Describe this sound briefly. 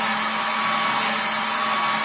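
Vertical slow juicer's motor running steadily while it presses pineapple: a continuous hum with several steady whining tones.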